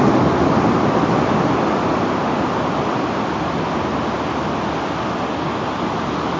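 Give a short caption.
Ocean waves breaking on the shore in a steady rush.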